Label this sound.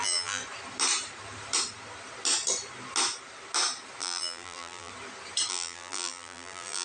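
cutlery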